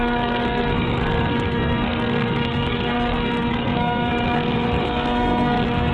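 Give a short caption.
Model aircraft's motor and propeller running with a steady whine, heard through the onboard camera's microphone.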